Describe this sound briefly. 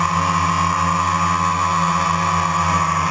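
DJI Phantom quadcopter's propellers and motors running steadily in a hover.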